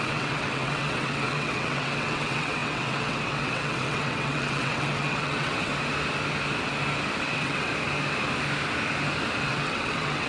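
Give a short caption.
Steady loud machine noise, a motor-driven whir with a held high whine and a low hum.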